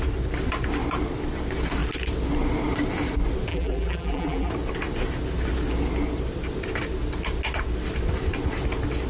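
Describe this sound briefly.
Small screws being driven into the wooden parts of a model kit: scattered faint clicks, taps and scratches of the screwdriver and small pieces being handled, over a steady faint hum.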